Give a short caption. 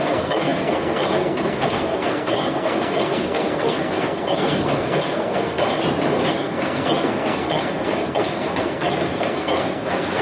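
Deutz horizontal stationary gas engine with crosshead running steadily: an even, rhythmic mechanical clatter with regular light ticks.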